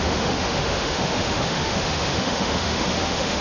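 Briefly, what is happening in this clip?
A tall, narrow waterfall dropping down a rock face, its falling water giving a steady, even rush.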